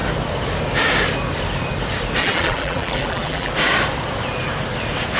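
A carabao pulling a plow breathes out hard through its nose, five loud breaths about every second and a half, over a steady high insect drone.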